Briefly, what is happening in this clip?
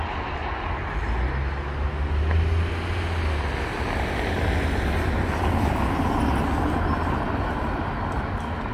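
Outdoor town ambience.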